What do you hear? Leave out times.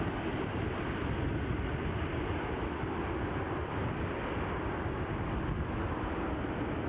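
Airliner jet engines running loud and steady on a snow-covered runway.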